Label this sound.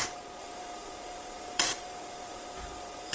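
arc welder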